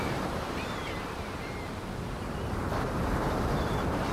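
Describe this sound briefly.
Heavy surf.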